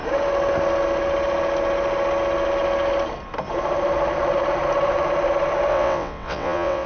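Column drilling machine's spindle motor running with a steady whine, cutting out briefly with a click twice and starting again: the automatic reversing switching the spindle's rotation direction at the set depth for tapping.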